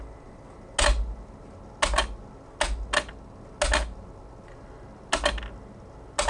Sound effects > Objects / House appliances
MECHClik-Blue Snowball Microphone, CU Button, Rectangular, Press Nicholas Judy TDC
A rectangular button being pressed.
Blue-Snowball, button, Blue-brand, rectangular, press, foley